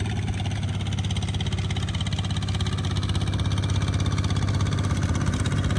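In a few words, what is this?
walking tractor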